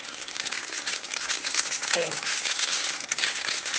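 Clear plastic bag crinkling steadily as hands handle it and pull its top open.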